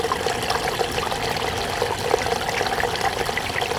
Greentree Park Cascade, St. Louis, Missouri, USA - Greentree Cascade
Small cascade near bridge. Distant hum of power lines and electric substation.